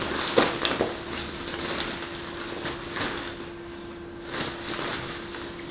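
Hollow plastic ball-pit balls knocking and clattering together, with rustling of the play tunnel's nylon fabric as a toddler moves among them; the sharpest knocks come about a second in. A faint steady hum runs underneath.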